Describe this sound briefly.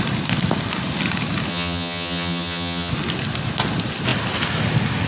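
Jarrah-wood campfire crackling: a scatter of small sharp pops and snaps over a low hiss, with a few louder cracks.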